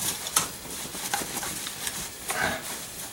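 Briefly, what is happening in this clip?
Microfiber cloth rubbing over a wooden shotgun stock, wiping off a coat of paste wax: faint, irregular wiping strokes.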